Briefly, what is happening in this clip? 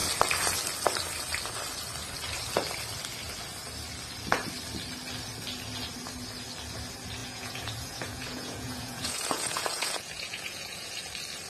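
Fish pieces rubbed with turmeric and salt, frying in mustard oil in an aluminium kadai.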